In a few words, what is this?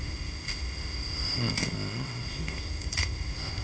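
computer mouse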